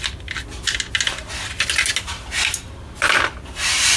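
Small screwdriver working the metal levers and linkages out of a car's electric door-lock mechanism: a run of irregular light clicks and metal taps as parts are pried free and set down, the loudest about three seconds in, with a short scrape near the end.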